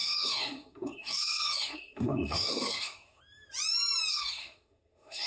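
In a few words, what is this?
kitten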